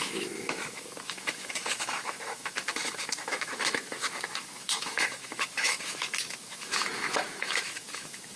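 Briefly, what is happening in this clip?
Paper being folded and creased by hand for origami: irregular crinkling with many sharp little crackles as the sheet is bent and pressed.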